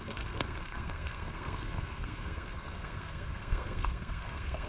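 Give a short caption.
Forest stream running steadily.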